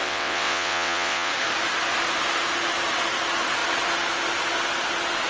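12-volt electric radiator fan running, a steady rush of air with a steady hum underneath; it makes a lot of noise.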